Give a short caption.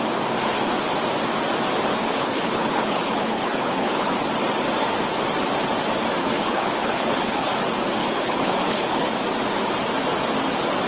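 Rice mill machinery running steadily: a loud, even din with a faint hum in it, unbroken throughout.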